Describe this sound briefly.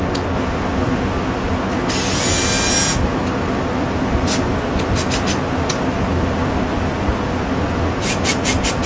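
Cordless drill boring a pilot hole through the dashboard panel, run in short bursts.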